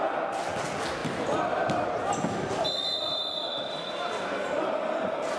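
Futsal ball kicks and players' footfalls knocking on a wooden sports-hall floor. About two and a half seconds in, a referee's whistle blows one steady note for about a second and a half, stopping play for a foul.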